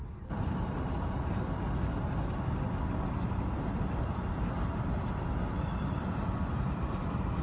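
Steady road and wind noise of a car travelling at speed, heard from inside the car. It cuts in abruptly about half a second in, replacing quieter sound.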